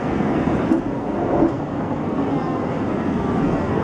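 Electric commuter train running at speed, heard from inside the front carriage: a steady rumble of wheels on the track with a few faint clicks.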